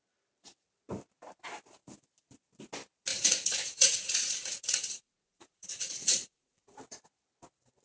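Ferrets scampering and scrabbling over towels, blankets and carpet: irregular pattering footfalls and scratches, with a longer spell of busy rustling about three to five seconds in.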